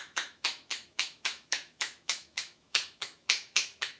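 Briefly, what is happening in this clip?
Percussive massage.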